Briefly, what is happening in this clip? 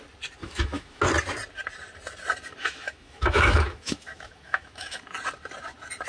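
Thin laser-cut plywood pieces being fitted together by hand into a small box: irregular small clicks, taps and scraping as wooden tabs slot and rub into each other.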